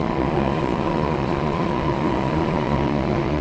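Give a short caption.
Bombardier C951 metro train running through a tunnel, heard from inside the carriage: a steady rumble of wheels on rail, with a faint steady whine on top.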